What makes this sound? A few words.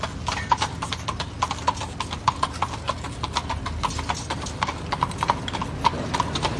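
horse hooves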